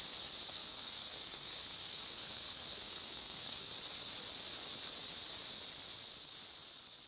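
Chorus of Brood X 17-year periodical cicadas: a loud, steady, high-pitched shrill drone. It starts abruptly just after the start and fades out near the end.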